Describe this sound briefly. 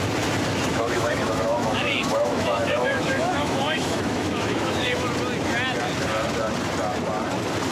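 Dirt-track modified race cars' engines running as a loud, steady din, with nearby voices mixed in.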